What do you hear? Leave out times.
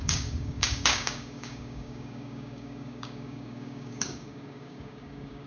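Arc welder humming steadily as it drives about 270 amps through untwisted 14-gauge wires in a wire-nut (Marr) connector, grossly overloading them. Sharp cracks and pops break out as the wires and connector overheat into smoke and flame.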